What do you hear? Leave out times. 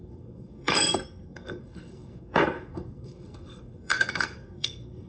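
A few separate clinks and knocks: a metal measuring spoon tapping against a ceramic bowl, and spice jars handled as spices are spooned into flour for a dredging mix.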